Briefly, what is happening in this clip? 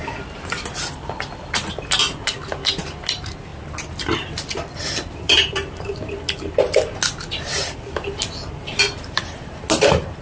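Close-miked eating of crab curry with rice by hand: wet chewing and mouth sounds with many short clicks and crackles.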